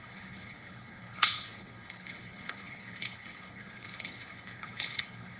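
Pliers clicking and tapping against the thick metal battery terminals and plastic housing of a Dyson V11 vacuum handle as the terminals are bent straighter, with one sharper click about a second in and lighter clicks after it, over a faint low hum.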